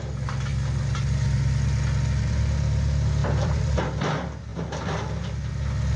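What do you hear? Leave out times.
A John Deere 6675 skid-steer loader's diesel engine runs loud and steady.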